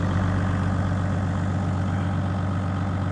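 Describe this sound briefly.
Hino Liesse II minibus's 1HD-FTE straight-six turbodiesel idling steadily.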